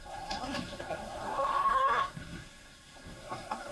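Chickens calling: a short call early on, then one drawn-out call lasting about a second, which grows louder before it stops, and a few softer short calls near the end.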